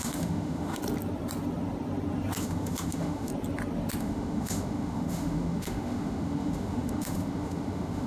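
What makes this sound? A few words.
remote control buttons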